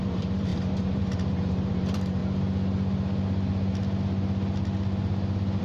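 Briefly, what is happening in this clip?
New Flyer XD60 articulated diesel bus heard from inside the cabin while driving: a steady engine and drivetrain drone with road noise.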